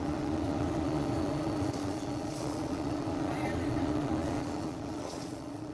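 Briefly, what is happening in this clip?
Roller conveyor line for seedling plug trays running.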